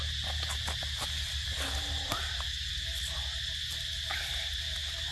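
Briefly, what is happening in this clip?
Insects chirring steadily in a high, even drone over a low steady hum, with scattered faint clicks.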